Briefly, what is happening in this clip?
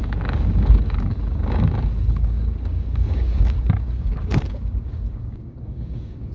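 Low, steady rumble of a Toyota Prado four-wheel drive on the move.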